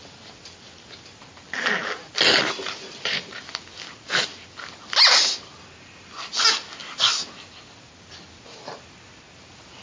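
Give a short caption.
Pug snorting and snuffling in short, irregular bursts while she mouths and shoves a stuffed toy in play.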